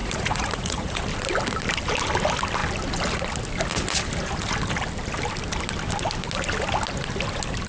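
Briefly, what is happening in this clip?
Wood campfire burning: irregular sharp crackles and pops from the burning logs over a steady low rush of flame.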